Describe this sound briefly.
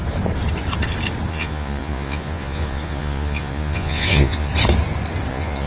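Thin wire being wound around a split log, with faint scrapes and a few small clicks as it is pulled against the wood, over a steady low background rumble.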